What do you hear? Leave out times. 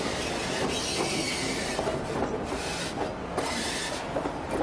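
White Pass & Yukon Route narrow-gauge passenger car running along the track: a steady rumble and hiss with irregular clicks and clatter from the wheels and car, heard from the open platform.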